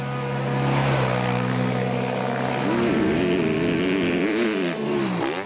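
An engine-like drone that swells in over the first second and holds a steady pitch, then from about three seconds in wavers up and down in pitch until it ends.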